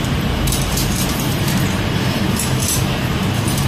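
Brief soft rustles of hands stroking a cat's fur and shifting on cloth, a few times over a low steady hum.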